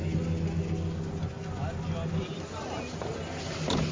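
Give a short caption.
A car engine idling with a steady low hum.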